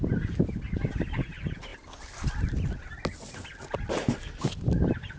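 Domestic poultry clucking and calling in short bursts, over repeated low thumps and rustling that are the loudest part of the sound.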